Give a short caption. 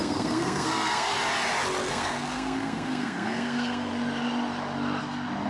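Turbocharged drag-car engines idling and revving.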